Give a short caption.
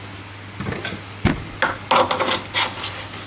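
Irregular clatter of knocks and scrapes from hard objects being handled or worked, in bursts with quieter gaps between.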